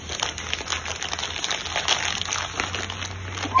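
Plastic candy bags crinkling as they are handled and rummaged out of a cardboard shipping box, a run of irregular crackles.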